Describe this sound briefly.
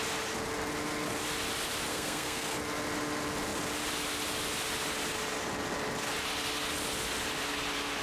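Electric motor and propeller of an Ares Gamma Pro RC float plane running at a steady high whine, heard from on board the plane, over a loud rush of air.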